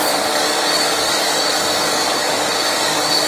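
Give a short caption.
Record Power DS300 disc sander running, with a hand-held sheet of sandpaper pressed against its spinning metal disc to grind the disc's dished face flat: a steady hiss with a constant whine.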